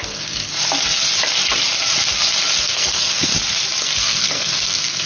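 Sliced onions and garlic sizzling in hot coconut oil, with a steady hiss and scattered light clicks as a wooden spatula stirs them in the pot.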